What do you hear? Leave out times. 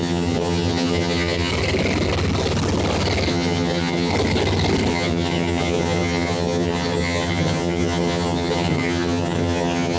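Single-engine light aircraft's engine and propeller droning steadily in flight, heard from inside the cockpit, with a constant hiss of air over the cabin.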